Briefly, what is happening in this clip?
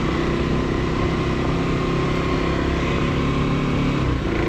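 Motorcycle engine running under way.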